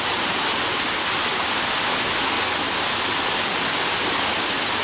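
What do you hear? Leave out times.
Waterfall cascading down rock ledges into a pool: a steady, dense rush of falling and splashing water.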